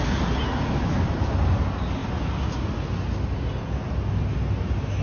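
City street ambience: steady traffic noise with a low rumble.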